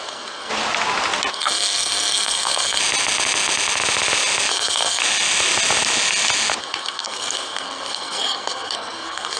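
Camcorder zoom motor whirring with rapid fine ticking for about five seconds while the lens zooms in, then small handling clicks with one sharp click. No bells are sounding.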